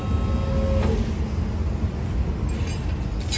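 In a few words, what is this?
crane hydraulic pump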